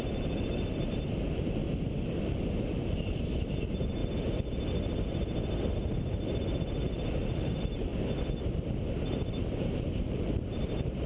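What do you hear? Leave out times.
Airflow rushing over the microphone of a glider-mounted camera during a hang-glider flight, a loud steady rush.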